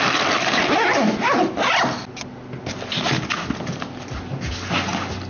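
Backpack zipper being pulled shut in a rasping zip lasting about two seconds, followed by a few shorter rustles and scrapes as the bag is handled and lifted.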